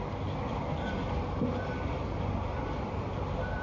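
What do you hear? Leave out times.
Kawasaki C151B metro train heard from inside the car while running: a steady rumble of wheels on the track, with a whine that climbs slowly in pitch as the train picks up speed, and a few light clicks.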